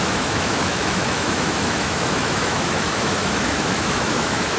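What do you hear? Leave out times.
Mountain stream flowing: a steady, even rush of water that does not change.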